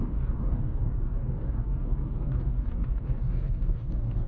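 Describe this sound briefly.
Steady low rumble of a car driving, engine and road noise picked up by a dashcam.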